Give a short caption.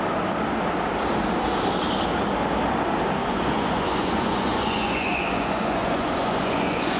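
Several go-karts lapping a track, their motors making a steady drone with short tyre squeals, one after another, as the karts go through the corners.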